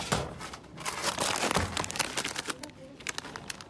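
Plastic crisp packet crinkling as it is handled and lifted out of a vending machine's pickup bin, loudest from about a second in to nearly three seconds, with a couple of light knocks near the start.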